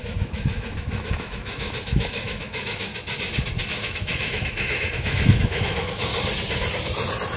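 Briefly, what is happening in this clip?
7¼-inch gauge Hunslet miniature steam locomotive approaching with its train.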